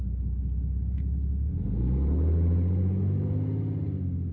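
Straight-piped 6.7 Cummins inline-six turbodiesel accelerating under way, heard from the cab with the windows down. The engine note rises about one and a half seconds in, then holds.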